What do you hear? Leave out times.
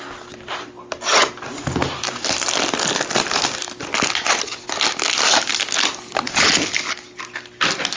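Trading-card boxes being unpacked by hand: plastic wrap and foil wrappers tearing and crinkling, and cardboard rustling, in irregular bursts.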